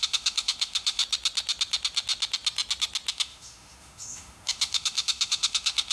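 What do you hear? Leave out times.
Oriental dollarbird chattering.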